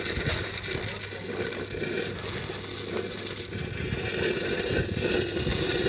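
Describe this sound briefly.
Electric welding arc laying a tack weld on the joint of a steel pipe reducer: a steady, loud hiss of the arc, held unbroken.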